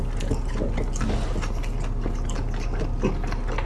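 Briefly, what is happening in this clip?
Close-miked eating: wet chewing and slurping of noodles and meat, with scattered small clicks of chopsticks against bowls and dishes, over a steady low electrical hum.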